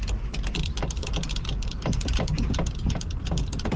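Trailer jockey-wheel jack being hand-cranked: a quick, uneven run of small metallic clicks and rattles, with a heavier knock about two seconds in and a louder clunk near the end.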